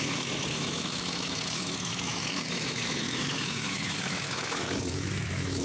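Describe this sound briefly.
Gas walk-behind lawn mower running steadily while being pushed through long grass.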